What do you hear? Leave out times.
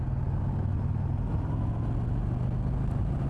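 Yamaha XV950R's air-cooled V-twin engine running steadily while the motorcycle rides at a constant pace, a low even drone.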